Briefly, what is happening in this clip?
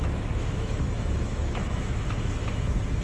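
Steady low outdoor rumble throughout, with a few light clicks scattered through it.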